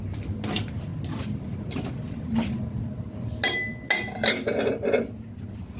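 Scattered light knocks and clinks, with a quick run of sharper clinks a little past halfway, one of them ringing briefly, over a steady low hum.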